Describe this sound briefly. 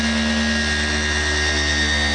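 Flex PXE 80 12.0-EC brushless 12-volt cordless mini polisher running flat out at speed 4, with a 3-inch foam pad working against a headlight lens. It gives a steady, even high whine.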